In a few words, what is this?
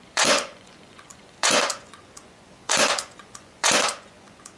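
airsoft pistol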